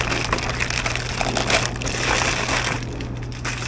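Clear plastic packaging bag rustling as a silicone griddle mat is pulled out of it, dying down about three seconds in.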